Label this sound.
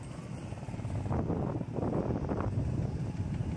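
wind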